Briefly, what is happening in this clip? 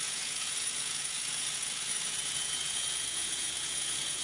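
Homemade RC helicopter main rotor gearbox and rotor head driven by a small electric motor, run up on a test bench.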